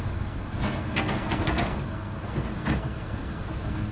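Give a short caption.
Komatsu PC220LC excavator's diesel engine running and changing pitch as the hydraulics work the boom, with scattered sharp clanks and knocks from the bucket and machinery throughout.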